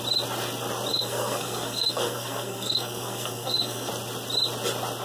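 A cricket chirping: short high chirps repeating about once a second, seven in all, over a low steady hum.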